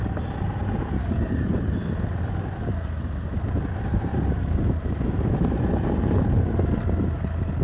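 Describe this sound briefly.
Motor scooter running along at riding speed, with wind rushing over the microphone.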